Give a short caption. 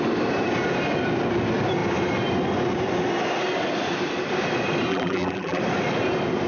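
Double-stack intermodal container train's well cars rolling past close by: a loud, steady rumble of steel wheels on rail with a low hum, occasional clacks and faint high wheel squeals coming and going.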